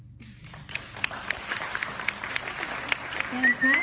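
Audience applause that builds from about half a second in, with a voice starting near the end.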